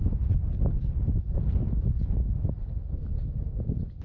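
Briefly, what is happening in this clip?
Wind buffeting the microphone in a low, gusty rumble, with faint footsteps and walking-pole taps on the ground.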